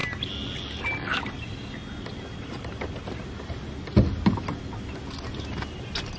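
Northern pike splashing and thrashing at the surface beside an aluminium boat as it is landed. About four seconds in come two dull knocks, close together, on the boat. A bird chirps in the background.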